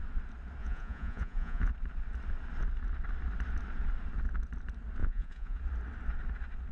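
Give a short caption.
Heavy wind buffeting on an action camera's microphone as a mountain bike descends loose rocky singletrack at speed, with tyres rolling over gravel and frequent short rattles and knocks from the bike over rocks.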